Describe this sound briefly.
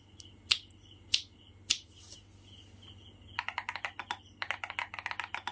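Akko 5075S mechanical keyboard with Akko Lavender Purple tactile switches and GMK Bushido keycaps, typed on fast and steadily with a crunchy sound.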